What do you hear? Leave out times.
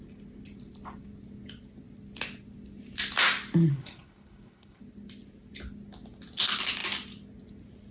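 Cooked crab legs being cracked and pulled apart by hand: several short crackling snaps of shell.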